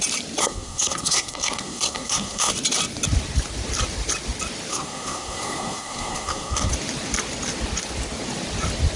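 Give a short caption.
Cleaver blade scraping the scales off a snakehead fish on a wooden block.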